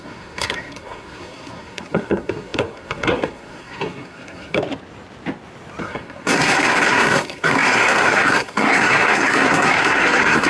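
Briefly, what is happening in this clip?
Scattered clicks and knocks as a steel mixer-grinder jar is handled and set onto its base.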